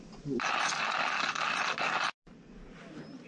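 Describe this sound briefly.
Scattered small clicks, taps and clinks of camp cookware and utensils being handled.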